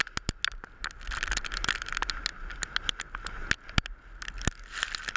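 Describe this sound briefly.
A volcano board sliding fast down loose volcanic gravel: a continuous scraping rush full of sharp ticks and rattles from grit, with wind buffeting the body-mounted camera's microphone.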